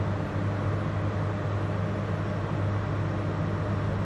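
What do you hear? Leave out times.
AM class electric multiple unit's onboard equipment running, heard inside the passenger car as a steady low hum with an even whirring noise while the train powers up for service.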